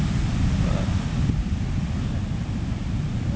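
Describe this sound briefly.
Heavy hurricane-driven surf breaking on the beach in a steady wash of crashing waves, with strong wind buffeting the microphone.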